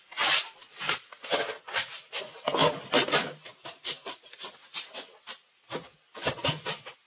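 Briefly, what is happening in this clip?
Irregular knocks and clacks of green bamboo being worked with a machete: blade strikes on the culms and hollow poles knocking together, with dry leaf litter crunching and rustling between them.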